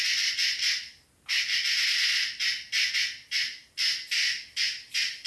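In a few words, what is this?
prey animal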